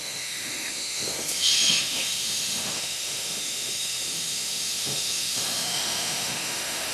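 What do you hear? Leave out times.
Compressed air hissing steadily through an air chuck into a Polaris Ranger XP 1000's tire at the valve stem, reinflating it after tire sealant has been added.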